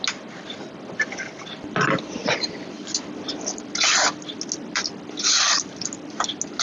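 Wooden spoon stirring thick, flour-thickened apple pie filling in a saucepan: a sharp knock about one and a half seconds in, then three short stirring strokes about a second and a half apart.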